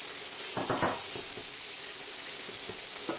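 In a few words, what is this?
frying pan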